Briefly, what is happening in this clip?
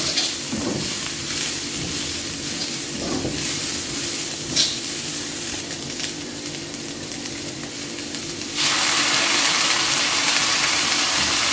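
Vegetables frying in a black iron wok: a steady sizzle, with a metal spatula scraping and clicking against the pan now and then.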